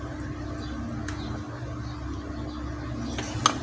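A single sharp click as a plug is pushed into a smartphone's port, over a low steady hum; two fainter clicks follow about three and a half seconds in.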